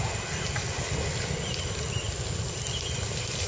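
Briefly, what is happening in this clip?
Scale RC crawler truck, a Tamiya CR-01 Unimog, working through a rocky rut on a dirt trail: its tyres crunch and scrape over gravel, dirt and dry leaves in irregular crackling bursts.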